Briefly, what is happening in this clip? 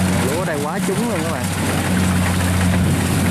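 Kubota DC-70 Plus combine harvester's diesel engine running steadily under load as the machine cuts and threshes rice, a loud, even drone with a deep hum and the clatter of the cutting and threshing gear.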